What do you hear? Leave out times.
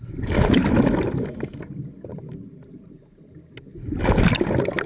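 Scuba diver's regulator heard underwater.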